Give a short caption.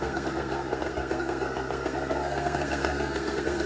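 Husqvarna 455 Rancher chainsaw's two-stroke engine running steadily while its carburetor is being tuned.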